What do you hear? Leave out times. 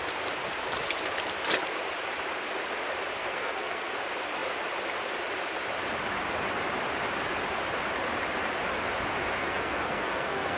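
Six Mile Water river flowing, a steady rush of running water.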